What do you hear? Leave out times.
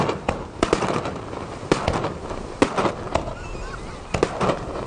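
Fireworks display.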